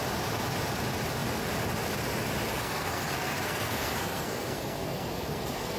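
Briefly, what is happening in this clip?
Ocean surf breaking on a sandy beach.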